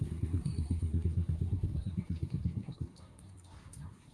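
An engine running with a steady low throb, which dies away about three seconds in. A few faint clicks follow.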